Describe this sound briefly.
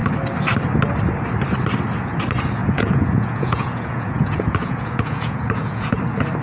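Basketball dribbled on asphalt.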